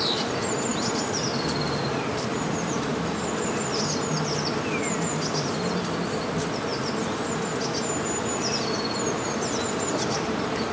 Gut Adolfshof, Hämelerwald - Bienen auf der Streuobstwiese
Viele Bäume der Streuobstwiese stehen in Blüte und empfangen Bienen in Scharen.
Sony-D100, UsiPro in den Ästen
Niedersachsen, Deutschland, 17 April 2022, 15:41